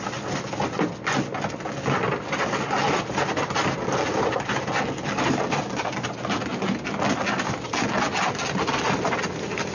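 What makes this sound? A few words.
piglet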